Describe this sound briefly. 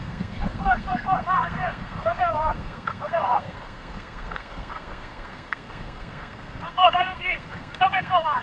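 Polo players shouting short calls to one another across the field, heard from a distance in bursts, with a few sharp knocks.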